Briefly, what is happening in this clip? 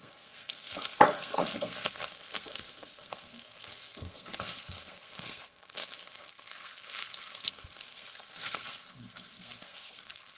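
Crinkling and rustling of a cardboard product box and its packaging being handled and opened.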